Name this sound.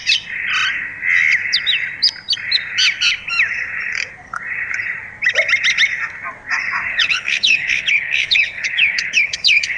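birds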